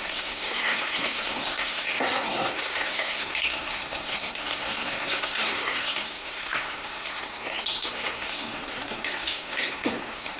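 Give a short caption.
Kothimbir vadi (coriander and gram-flour fritters) deep-frying in hot oil in a kadhai.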